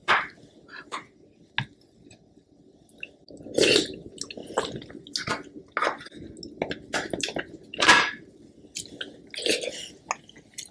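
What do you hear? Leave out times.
Close-miked eating sounds: a wooden spoon scraping and scooping crab fat out of a Dungeness crab's shell, with wet smacking and chewing.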